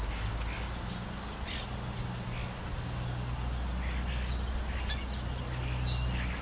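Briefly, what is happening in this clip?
House sparrows and European starlings chirping and calling in short, scattered notes.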